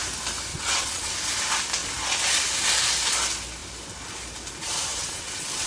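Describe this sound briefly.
Food sizzling as it fries in oil in a pan, with a utensil stirring and scraping in the pan.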